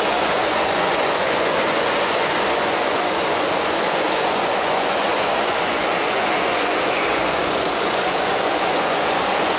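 Go-karts racing laps around an indoor track: a loud, steady drone of kart motors and tyres.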